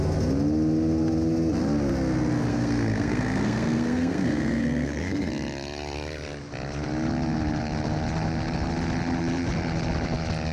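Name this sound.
motorcycle engine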